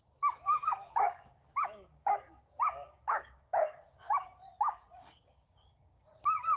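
A German Shepherd-type dog barking repeatedly at a helper during bite-work training: short, sharp barks about two a second, a pause of about a second and a half, then a couple more near the end.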